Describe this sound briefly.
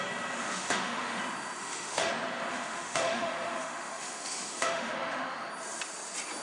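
Hydraulic die forging hammer striking hot steel connecting-rod blanks in its dies: a dozen or more sharp, irregularly spaced blows over steady machine noise.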